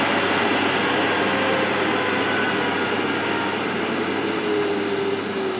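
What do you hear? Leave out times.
Lux Intelligence vacuum cleaner running, its motor speed turned down from the handle's power buttons and back up again.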